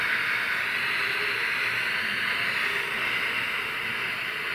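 A steady, even hiss with no other sound over it.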